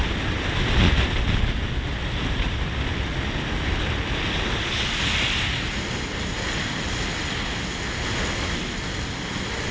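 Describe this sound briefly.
Wind rushing over the microphone of a camera mounted outside a moving car, with tyre and road rumble underneath. The rush grows and eases in strength as the car drives.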